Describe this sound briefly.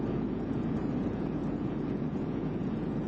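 Steady roar of an airliner cabin in flight: engine and airflow noise, even and unbroken.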